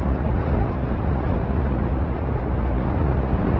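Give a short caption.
Steady rush of wind buffeting the microphone on the open upper deck of the CabriO cable car as it travels down, an even noise without let-up.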